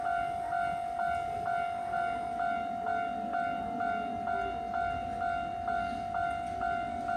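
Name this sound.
level crossing bell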